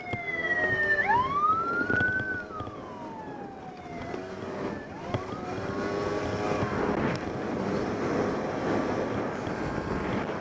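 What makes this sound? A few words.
police siren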